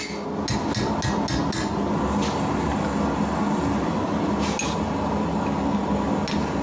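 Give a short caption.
Hammer striking a hand-held punch into red-hot steel on an anvil, punching in ear detail.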